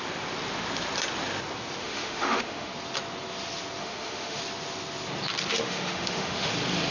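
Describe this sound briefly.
Steady street traffic noise.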